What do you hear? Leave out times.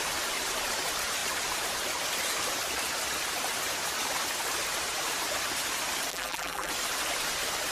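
A small waterfall pouring over a low rock ledge into a stream: a steady rushing and splashing of water, bright and hiss-like with little low rumble.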